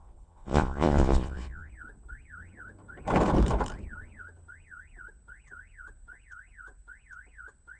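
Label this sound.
car crash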